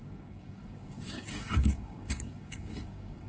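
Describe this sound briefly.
Small parts of a disassembled fidget slider clicking and rattling against each other and the tabletop as they are picked up and handled.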